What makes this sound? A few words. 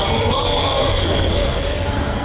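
badminton racket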